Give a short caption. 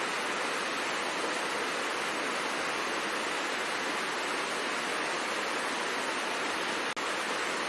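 Waterfall cascading over rocks.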